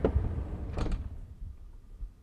Sound effects > Objects / House appliances
Rolling Drawer 06
drawer, dresser, open